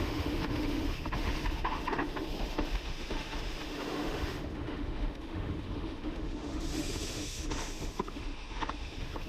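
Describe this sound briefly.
Intense Sniper mountain bike coasting down a dry, loose dirt trail, heard from the onboard camera: tyre and trail noise over the dusty ground, with rattling from the bike and the rear hub ticking as it freewheels. A hiss swells up several times along the way.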